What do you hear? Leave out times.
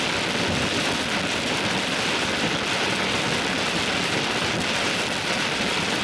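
Heavy rain pounding on a car's windshield and roof, heard from inside the cabin while driving: a steady, dense hiss that does not let up.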